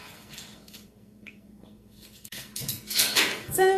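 Umbrella cockatoo picking at a stainless-steel foraging cage stuffed with paper: faint scratchy rustles and small clicks. About halfway through, the sound cuts to louder handling noise, and a woman starts speaking near the end.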